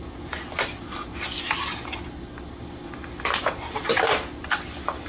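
Scattered clicks and rustles of a cardboard box insert and packaging being handled and pulled apart, with the loudest cluster about three and a half to four and a half seconds in.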